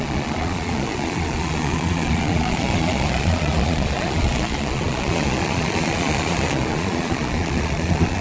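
Sea surf breaking and washing in a steady, unbroken rush, with wind on the microphone.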